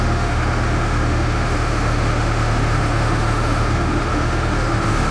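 Case 860 tractor's engine running steadily, with a steady high whine over it, while the backhoe boom and bucket are worked.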